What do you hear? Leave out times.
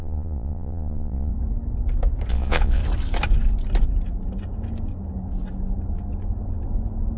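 Steady road and engine rumble inside a car's cabin while driving slowly, with a faint engine hum that rises and falls a little.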